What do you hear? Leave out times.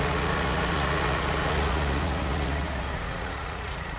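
Lawn mower engine running steadily.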